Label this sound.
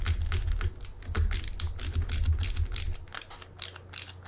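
ratcheting screwdriver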